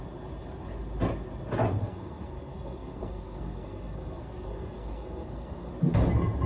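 Household kitchen knocks over a low steady hum: two light knocks, then a louder clunk near the end with a brief ring after it, like a cupboard door or cookware being handled.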